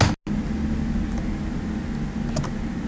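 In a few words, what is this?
computer keyboard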